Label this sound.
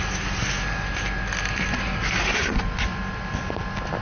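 rustling cloth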